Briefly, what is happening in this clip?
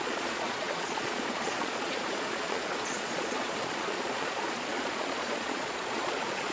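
Small stream flowing.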